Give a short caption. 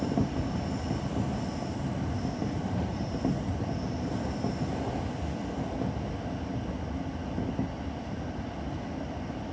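Tōyō Rapid Railway train running through a tunnel, heard from just behind the cab: a steady rumble of wheels on rail.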